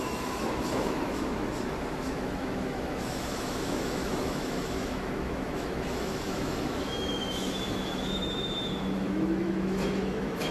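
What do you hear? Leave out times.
R62 subway train pulling out of an underground station: a steady rumble of the cars rolling along the track, with a few brief high wheel squeals and a rising motor whine late on as it gathers speed.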